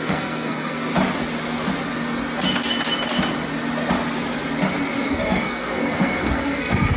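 A steady low machine hum, overlaid with bumps and rubbing from a hand-held phone being moved, and a quick run of sharp clicks about two and a half seconds in.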